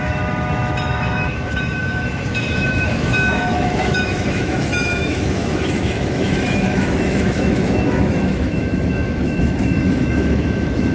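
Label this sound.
steam train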